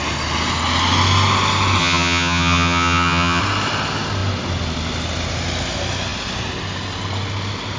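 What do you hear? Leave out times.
A motor vehicle passing.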